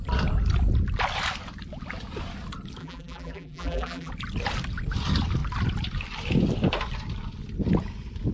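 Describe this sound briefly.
River water sloshing and splashing around people wading chest-deep and moving a metal basin through it, in irregular bursts.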